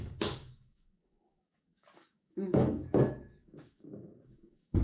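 A plastic water bottle and a drinking glass set down and shifted on a table: four knocks and thuds, two of them close together about halfway through.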